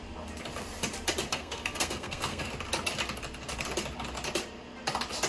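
Fast typing on a computer keyboard: a quick, uneven run of key clicks with a brief pause about four and a half seconds in.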